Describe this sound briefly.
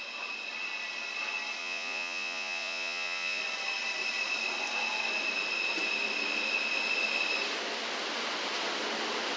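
R160 New York City subway train approaching around a curve and running into the station alongside the platform. Its wheels squeal in several high, steady tones that grow louder as it nears, with a few sharp clicks along the way.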